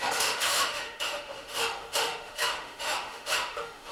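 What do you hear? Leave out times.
Metal parts of a portable multi-purpose cooking stove clanking as they are fitted together.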